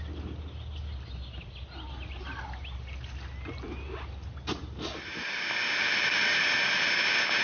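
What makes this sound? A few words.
rain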